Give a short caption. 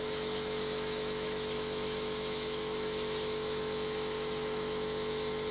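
Kärcher pressure washer running with a steady motor-pump hum under the loud hiss of its water jet, blasting the scales off a pike on a wooden board.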